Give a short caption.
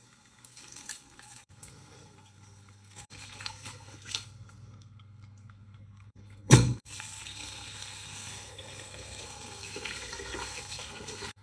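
Water running into a stainless steel cooking pot in stretches, with loud metal clanks of the pot and its lid, the last cluster as the lid is set back on.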